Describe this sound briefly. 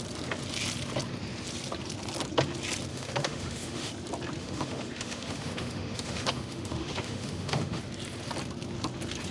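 A wet nylon gill net being hauled by hand over the gunwale of a wooden boat: irregular drips, small splashes and knocks of net against the hull, over a steady low hum.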